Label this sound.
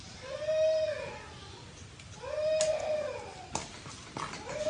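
cat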